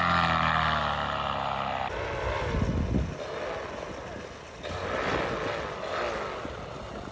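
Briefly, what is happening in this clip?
Paramotor engine and propeller running at high power, its pitch falling and fading as it moves away.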